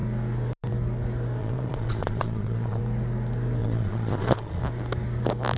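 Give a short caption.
Microwave oven keypad beeping as buttons are pressed.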